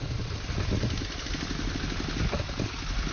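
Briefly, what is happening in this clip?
Two-wheel walking tractor's single-cylinder diesel engine chugging steadily while pulling a loaded trailer over a rough dirt track, with occasional knocks and rattles from the trailer.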